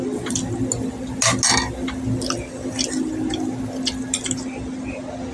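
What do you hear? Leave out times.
Metal spoon clinking and scraping against a small bowl during eating, with close-miked chewing and mouth noises.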